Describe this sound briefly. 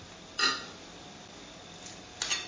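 Metal spoons clinking and scraping against a stainless steel bowl and a metal plate while a ball of kefta mixture is rolled in flour.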